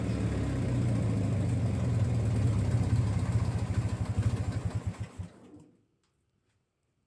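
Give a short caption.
Briggs & Stratton opposed-twin engine on a Murray garden tractor running at part throttle on a rebuilt Nikki carburetor.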